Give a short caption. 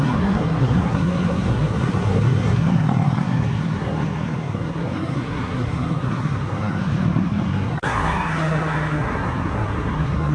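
Motorcycle engines passing one after another through a tight bend, their pitch rising and falling as the riders roll off and accelerate out of the curve.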